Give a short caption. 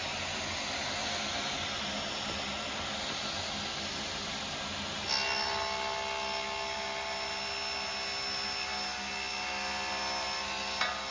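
Sliding table saw running and crosscutting a Russian olive wood and epoxy slab to trim its edge square.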